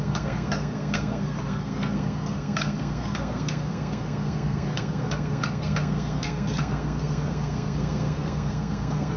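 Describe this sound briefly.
Oyster omelette frying on a flat griddle, with a metal spatula tapping and scraping against the griddle in irregular sharp clicks over a steady low hum.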